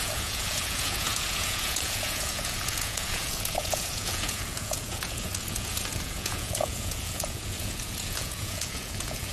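Beef and vegetables sizzling in a pot over a wood campfire while being stirred, with many sharp pops scattered through the steady hiss.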